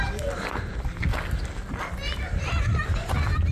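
Voices of other people chattering at a distance, children's voices among them, over a steady low rumble.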